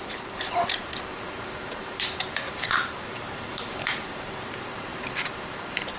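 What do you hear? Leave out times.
Stainless steel mechanical mod tubes and caps being handled and screwed together: scattered small metal clicks and taps.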